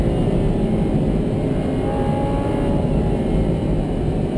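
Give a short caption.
Lamborghini Gallardo's V10 engine driven hard, heard from inside the cabin, its pitch rising and falling repeatedly through acceleration, gear changes and lifts off the throttle.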